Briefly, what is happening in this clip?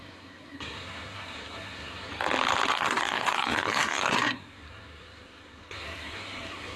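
A car tyre rolling over and crushing objects.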